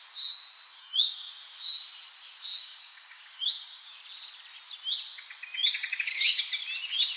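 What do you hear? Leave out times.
Birds chirping and singing.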